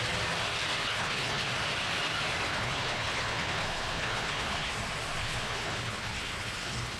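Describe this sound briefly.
Model railway trains running on the layout's track.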